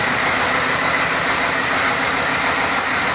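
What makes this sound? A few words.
motorcycle engine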